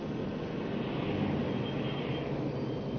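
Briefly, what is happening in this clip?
Steady engine and tyre noise of a car driving along a town road.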